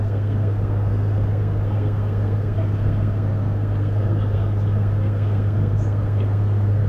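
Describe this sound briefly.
Fokker 50 twin-turboprop at cruise, heard from the flight deck: a steady deep hum from the six-bladed propellers over a constant engine and airflow rush.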